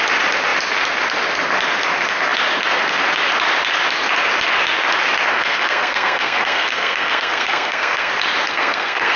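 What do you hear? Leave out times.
Audience applauding: many hands clapping.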